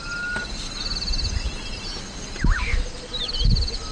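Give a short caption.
Insects chirping steadily in a high pulsed trill, with birds calling in short repeated whistles and quick falling notes. A few low thumps break in.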